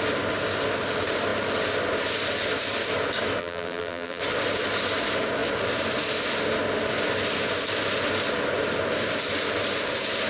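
Thin plastic bag crinkling and rustling in several bursts as hands dig into it, over a faint steady hum.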